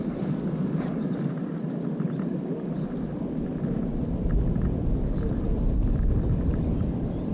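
Wind buffeting the microphone in a steady low rumble that grows stronger about halfway through, with faint short high chirps scattered throughout.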